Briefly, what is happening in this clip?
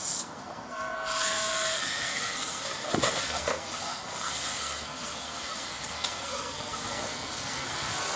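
1/10-scale electric RC touring cars running laps, a steady hiss of motors and tyres on asphalt.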